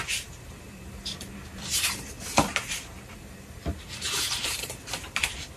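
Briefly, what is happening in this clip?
Tarot cards being turned over one by one and laid on a pile on a wooden table.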